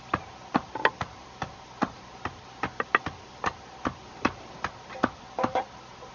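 Irregular sharp knocks and taps of green bamboo against bamboo, about two a second with a short ring, as a bamboo tube is worked by hand on a bamboo-slat table. They thin out after about six seconds.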